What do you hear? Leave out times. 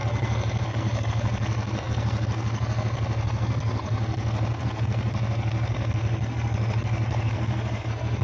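Yamaha Jupiter Z1 fuel-injected single-cylinder four-stroke engine running at a steady speed with a rough, rhythmic tek-tek-tek knock. The mechanic takes the knock for a worn, loose connecting rod.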